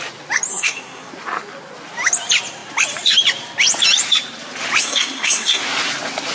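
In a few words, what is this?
monkey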